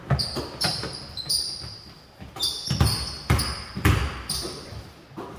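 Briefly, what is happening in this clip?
A basketball bouncing on a hardwood gym floor in irregular thumps during play, with short high-pitched sneaker squeaks in between.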